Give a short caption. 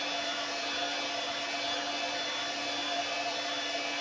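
DeWalt heat gun running steadily, its fan blowing a constant rush of hot air with a low hum underneath, as it heats a Kydex holster shell for bending.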